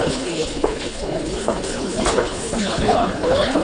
Ausstellung der Schülergruppe Gesamtschule Bahrenfeld mit 1500 Holzlatten.
Blintzelbar 13
Hamburg, Germany, 31 October, 15:00